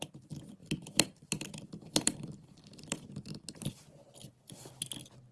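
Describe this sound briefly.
Small clicks, scrapes and rustles of hand tools working a wall outlet's brass terminal screw: a wire stripper shaping the black wire.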